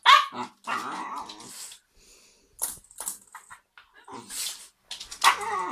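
Small shaggy dog vocalising in excited play: a short high-pitched cry right at the start, a rougher throaty sound just after, and another longer cry near the end. A few light clicks come in between.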